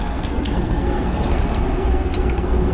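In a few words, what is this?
vehicle engine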